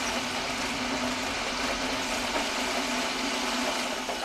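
Electric drive motors of a 1/6 scale Armortek M26 Pershing model tank running its newly fitted tracks: a steady mechanical hum that cuts off suddenly at the end.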